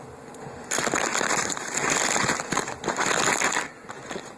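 Plastic packaging crinkling and rustling as the case's accessories are packed back into it, in two stretches starting about a second in and stopping a little before the end, with a few light clicks.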